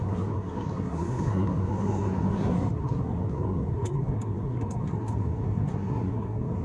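Steady low rumble of jet aircraft noise heard from inside an airliner cabin, with a constant whine running through it.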